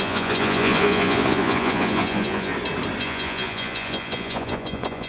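Freight train cars rolling past, their wheel noise fading as the end of the train goes by. A level-crossing warning bell rings rapidly over it and becomes clearer in the second half as the train noise dies away.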